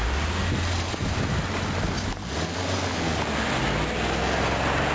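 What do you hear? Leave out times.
Jaguar XKR's supercharged V8 accelerating away, its engine note rising and falling with the revs, with wind noise on the microphone.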